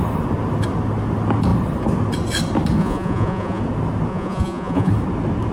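Scattered light clicks and knocks from hands working a watch water-pressure test machine, about six in all, with a sharper one a little over two and a half seconds in. A steady low hum runs underneath.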